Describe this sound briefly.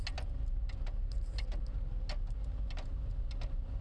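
Cabin noise of a Lada Kalina estate driving slowly: a steady low rumble of engine and road, with frequent small clicks and rattles.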